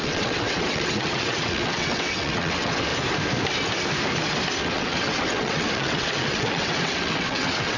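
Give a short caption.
Passenger cars of a Norfolk Southern office car special train passing close at speed: a steady, loud rush of steel wheels on rail.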